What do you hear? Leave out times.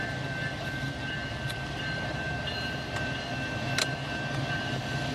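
Railway crossing bell ringing with a steady pulsing tone while a Canadian Pacific diesel freight locomotive approaches. Its engine rumble grows steadily louder as it comes closer.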